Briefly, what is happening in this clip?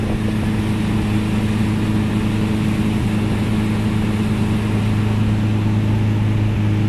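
Motorboat underway at speed: its engine runs with a steady hum under rushing water and wind buffeting the microphone.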